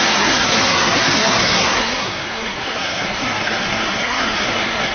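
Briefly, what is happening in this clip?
Rushing water.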